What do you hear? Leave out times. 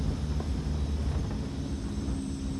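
Vehicle engine running with a steady low rumble as it drives over a rough dirt track, heard from inside the cab along with the rattle and crunch of the track.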